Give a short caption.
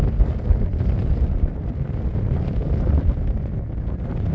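Storm wind buffeting the microphone: a loud, gusty rumble.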